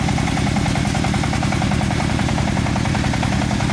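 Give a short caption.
An engine running steadily at a constant speed.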